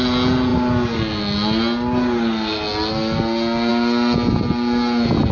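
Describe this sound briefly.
Sbach radio-controlled aerobatic plane flying overhead.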